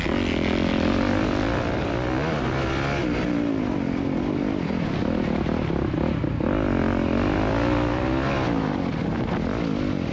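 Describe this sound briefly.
Motocross bikes racing, several engines revving up and down over one another, loud and without a break.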